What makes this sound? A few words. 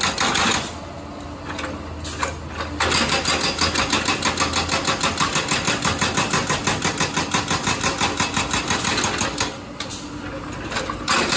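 hydraulic breaker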